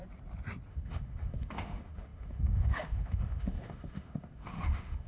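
A dog moving about on a leash: scuffing footfalls on dry grass and breathing sounds as it jumps and trots beside its handler, over a low uneven rumble.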